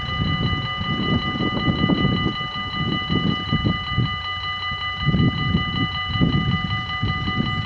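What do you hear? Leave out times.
Dutch level-crossing warning bells ringing rapidly and steadily while the crossing's lights flash and its barriers are down, waiting for a train.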